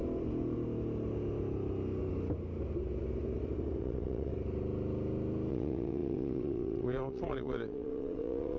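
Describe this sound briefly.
Aprilia RSV4 Factory's V4 engine running under way at steady revs, with wind noise over the microphone.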